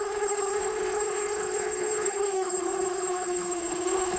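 Electric motors and propellers of a 250-size FPV racing quadcopter whining, heard from the camera on the drone itself. The pitch wavers with throttle, dipping briefly about two seconds in and wobbling near the end, over a steady high-pitched whistle.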